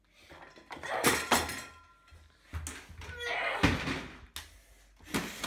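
An office chair being shoved about and knocked over onto a carpeted floor: a series of thuds and knocks, the heaviest about four seconds in.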